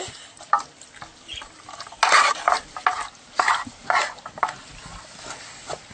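A wooden spatula scraping and stirring through a meat-and-rice stuffing in a metal frying pan, in short, irregular strokes.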